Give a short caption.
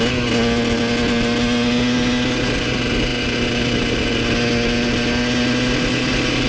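2010 Yamaha TZR50 two-stroke engine, bored out to 70cc with a Polini CP21 carb and Technigas exhaust, running under way as heard from the rider's seat.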